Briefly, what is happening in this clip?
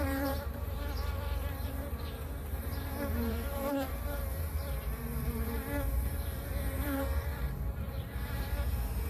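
Honeybee workers buzzing in a dense cluster on the hive top, a steady, wavering drone that swells and fades as bees shift and fly close.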